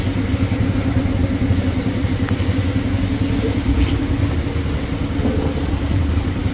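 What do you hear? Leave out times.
A small engine running steadily in the background, with a fast, even throb and no revving.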